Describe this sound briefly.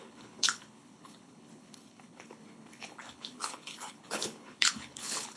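A person biting into and chewing breaded fried chicken wings, with irregular crisp crunches.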